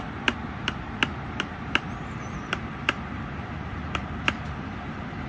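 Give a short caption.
Plastic push buttons on a handheld dual-lens endoscope camera being pressed, a short sharp click at each press, many of them in quick pairs, about eighteen in all, over a steady low hum.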